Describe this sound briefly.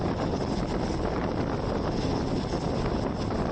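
Steady wind rush and running rumble of a moving passenger train, heard from an open window of a non-air-conditioned green coach.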